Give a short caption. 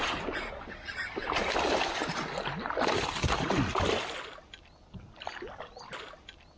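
Water splashing as a largemouth bass strikes a topwater lure and jumps, thrashing at the surface.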